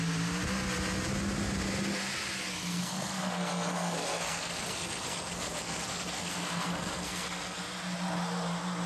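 A modified pulling tractor's engine runs flat out while dragging the weight sled, its pitch held high and steady with a brief dip partway through. The sound cuts off suddenly near the end.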